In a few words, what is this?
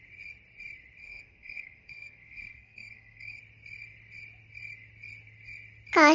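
cricket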